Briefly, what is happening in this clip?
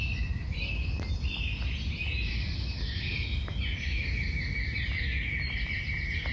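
Chorus of several songbirds singing at once.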